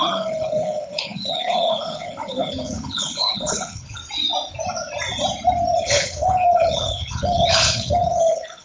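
Forest birds calling: a run of repeated, wavering notes at one steady pitch, with short high chirps from smaller birds over them and a few sharp clicks. A low rumble sits underneath and fades out near the end.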